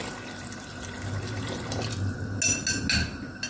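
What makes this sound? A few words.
pouring water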